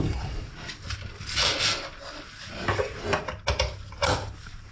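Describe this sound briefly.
Irregular handling noise: rubbing, scraping and small knocks, with a few heavy thumps.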